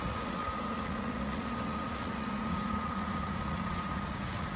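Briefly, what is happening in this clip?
Komatsu HM300-3 articulated dump truck's diesel engine running steadily as the truck drives slowly, with a steady whine over the engine hum and scattered light clicks.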